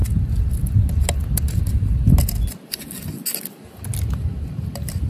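A metal prying blade clicking and scraping against oyster shells crusted on a rock, in scattered irregular taps, as oysters are pried loose. Wind rumbles on the microphone throughout, dropping away for about a second near the middle.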